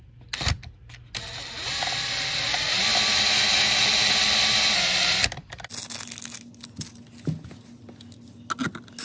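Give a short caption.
Hands working stiff house wiring and a plastic smart outlet into a metal wall box, making irregular clicks, knocks and scrapes.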